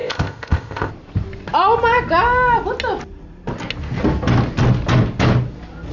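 A fist banging on a wooden door, several heavy blows in the second half, after a raised voice.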